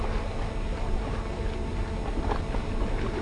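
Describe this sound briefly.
Wind buffeting the microphone by the sea: a steady low rumbling rush.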